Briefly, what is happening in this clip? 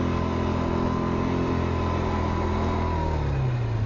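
Engine of a 176 cc GA200 ATV under way.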